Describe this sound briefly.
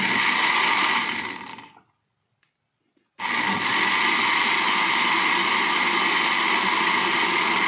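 Countertop blender puréeing milk with leaves, cucumber, ginger and pear, run in three goes.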